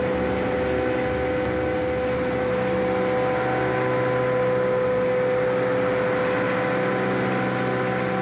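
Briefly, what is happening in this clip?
Red chilli pulverizer grinder running steadily while grinding dried red chillies: a loud, even machine drone with a steady whining tone.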